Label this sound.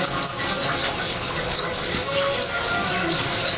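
white-eye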